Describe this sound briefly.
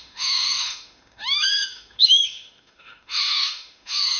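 Lorikeet calling.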